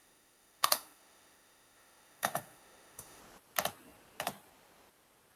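Four isolated sharp clicks from computer controls being operated, spaced about a second or more apart, each a quick double tick, as the on-screen window is switched.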